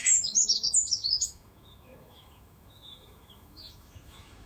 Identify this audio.
Soundscapes > Nature
Bird sound
Birds in Calanques National Park (France).
Calanques, animal